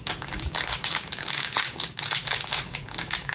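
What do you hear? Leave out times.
Plastic condiment sachet crinkling and crackling in the hands as it is torn open and squeezed out.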